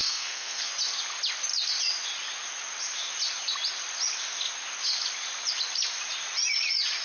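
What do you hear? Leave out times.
Many small birds chirping and calling over a steady, high-pitched insect drone like crickets.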